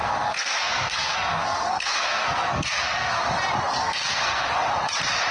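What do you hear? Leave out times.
Fireworks firing in quick succession from a ground-launched barrage.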